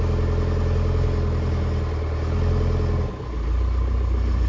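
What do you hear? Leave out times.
Engine of a forklift-type loader running steadily at a low idle as it works the forks to draw a backhoe transmission out. Its note drops and shifts briefly a few times.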